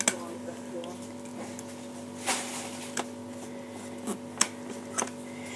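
A handful of short, light clicks and taps from handling paper craft pieces, scattered irregularly over a steady low electrical hum.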